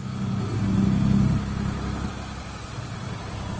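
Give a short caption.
Inside a box truck's cab.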